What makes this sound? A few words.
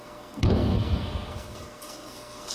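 boiling stew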